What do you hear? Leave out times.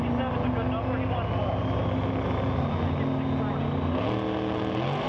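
Outlaw 10.5 drag cars at full throttle making a quarter-mile pass. The loud engine note steps up in pitch several times as they pull through the gears.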